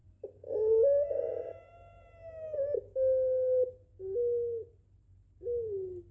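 Puter pelung, a domestic ringneck (Barbary) dove, cooing: one long coo of about two and a half seconds that steps in pitch, then a run of shorter coos.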